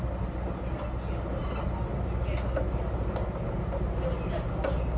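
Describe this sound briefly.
Diesel railcar running along single track, a steady low engine drone under the rumble of the wheels on the rails.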